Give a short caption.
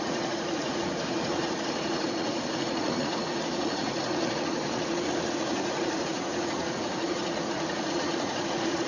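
A powered rotary burr cutting into the cast-iron combustion chamber of a Ford Kent cylinder head, porting the chamber. The tool's motor runs with a steady hum.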